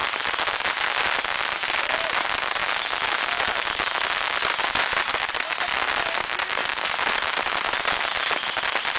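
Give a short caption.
Beehive rocket barrage: hundreds of bottle rockets firing from a beehive fireworks rack in a loud, continuous crackle of overlapping bangs and whooshes.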